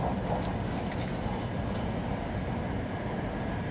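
Cabin noise of a Taiwan High Speed Rail 700T train running at speed: a steady low rumble, with light ticks and rattles in the first second or so.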